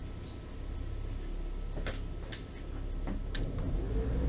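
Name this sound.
boat engine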